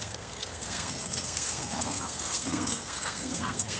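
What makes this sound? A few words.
dogs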